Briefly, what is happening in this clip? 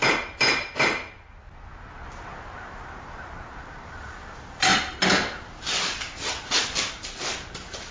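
Hammer blows on a small steel bar, straightening the bent automatic-shutoff bar of a horizontal band saw: a few single blows.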